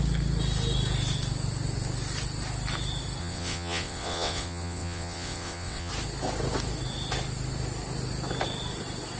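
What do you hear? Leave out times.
Insects chirping and buzzing steadily.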